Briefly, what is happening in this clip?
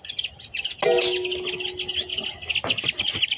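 A busy chorus of small birds chirping rapidly and continuously.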